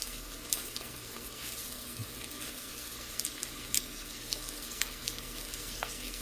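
Breaded perch roe frying in butter in a skillet: a soft, steady sizzle with scattered sharp pops.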